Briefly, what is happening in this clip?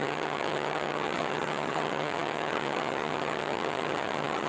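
Strong wind buffeting the microphone on the open deck of a ferry under way: a loud, steady rushing with no breaks.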